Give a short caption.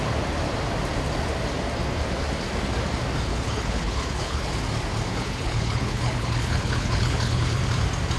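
Steady low rumble of a vintage car's engine and road noise.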